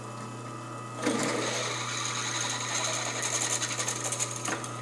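Drill press motor humming steadily at low speed. About a second in, a freshly sharpened twist drill bit bites into cold-rolled steel with cutting oil, giving a loud scraping cut with a high whine and rapid ticking that eases off near the end. The bit is cutting easily, 'like a hot knife and butter'.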